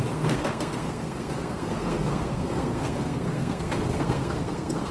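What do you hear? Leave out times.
Pressure washer running steadily, a motor hum under the hiss of the spray, with two sharp clicks.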